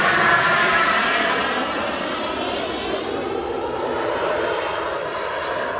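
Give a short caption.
Radio-controlled model F-18 jet's turbine engine in flight.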